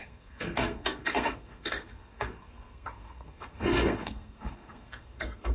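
Scattered light clicks and knocks from the metal door and wire rack of a Panasonic toaster oven being handled during disassembly, with a longer, louder rustle about four seconds in.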